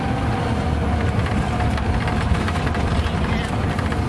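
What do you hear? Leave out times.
Tour vehicle's engine running and its tyres rumbling over a bumpy dirt road, heard from inside the vehicle: a steady, heavy rumble whose engine note drifts slightly up and down.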